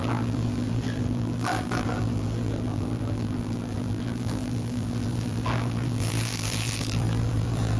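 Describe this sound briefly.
Steady low hum of kitchen equipment.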